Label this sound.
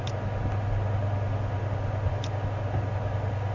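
hum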